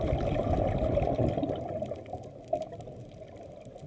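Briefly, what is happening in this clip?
Scuba diver breathing through a regulator underwater, slowly.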